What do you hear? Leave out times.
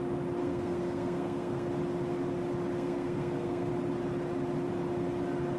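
JR 115-series electric train's onboard equipment running with a steady hum and a strong constant tone while the train stands.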